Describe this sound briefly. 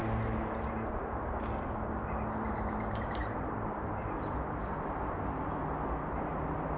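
Outdoor feeder ambience: small birds give short, high chirps and calls scattered through, over a steady low rumble.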